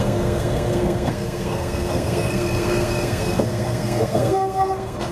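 Train crossing a steel truss bridge at low speed: a steady engine drone with the rumble of wheels on the rails and occasional sharp clicks. A few higher tones come in briefly near the end.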